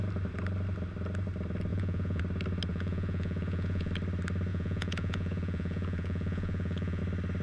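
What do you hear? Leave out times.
Motorcycle engine running.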